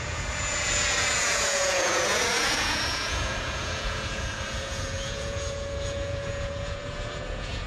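Electric ducted fan of an E-flite F-16 70 mm RC jet whining in a fast flyby. It grows loud to a peak about one and a half seconds in, its pitch drops as it passes, then a steadier, fainter whine follows as it flies off.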